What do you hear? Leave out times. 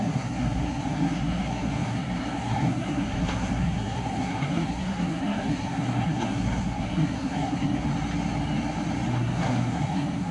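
Komatsu mini excavator's diesel engine running steadily.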